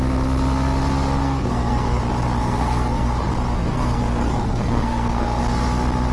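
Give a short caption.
KTM Duke 250's single-cylinder engine pulling at riding speed.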